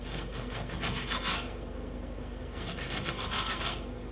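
Kitchen knife slicing a lemon into rounds on a wooden cutting board: three short runs of quick cutting strokes, each a rapid series of taps and scrapes against the board.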